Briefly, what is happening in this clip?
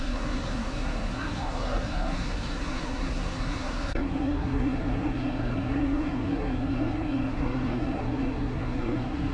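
Ashok Leyland sleeper bus's diesel engine and road noise heard from inside the driver's cabin on the move: a steady drone with a held engine note.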